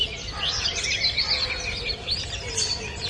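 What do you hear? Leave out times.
Many small birds chirping and twittering densely and continuously, over a faint steady outdoor background, with a few fainter, lower held calls mixed in.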